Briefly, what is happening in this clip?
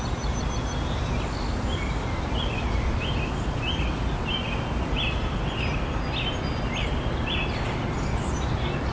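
River and waterfall water rushing steadily, with birds chirping in quick runs over it, now busier, now sparser.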